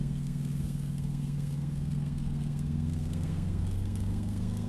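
Subaru Impreza's 2.0 boxer diesel engine droning steadily through a new Remus aftermarket muffler while driving during a DPF regeneration, heard from inside the cabin. The pitch shifts slightly about three seconds in.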